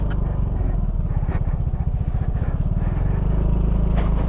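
Yamaha Mio Gear 125 scooter's single-cylinder engine running at low, uneven throttle, steadying about three and a half seconds in. A couple of sharp knocks come through, one about one and a half seconds in and one near the end.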